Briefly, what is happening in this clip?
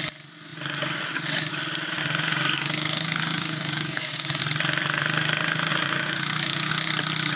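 Cyclekart's small engine running as the kart drives through snow, heard from on board, its pitch and loudness rising and easing as the driver speeds up and slows, dropping off briefly a few times.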